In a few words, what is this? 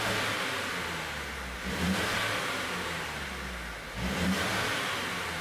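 car exhaust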